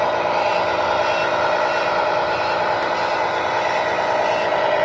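Sound unit of a 1:14-scale RC truck playing a steady diesel truck engine running note through its small speaker. A hiss joins near the end.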